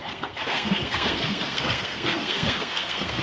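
A 75 lb halibut thrashing at the surface beside the boat, splashing and churning the water continuously.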